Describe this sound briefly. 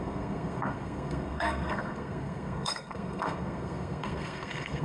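Metal fork clinking and scraping against a ceramic bowl while mashing boiled potato, in irregular separate taps over a low steady hum.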